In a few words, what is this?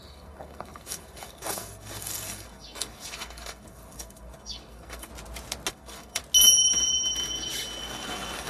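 foil sheet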